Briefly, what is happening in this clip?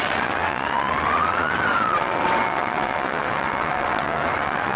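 Emergency vehicle siren wailing.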